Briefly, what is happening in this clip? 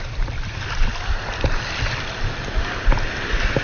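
Beach surf washing over and around a hand-held GoPro at the water's surface.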